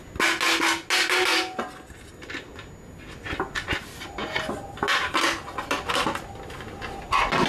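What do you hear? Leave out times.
Metal pencil box being handled by hand: tin lids opening and snapping shut, with metal clattering and clicking.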